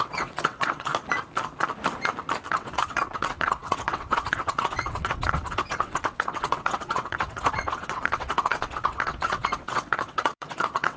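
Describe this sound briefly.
Hooves of a four-in-hand pony team clip-clopping on brick paving, a dense, steady run of strikes.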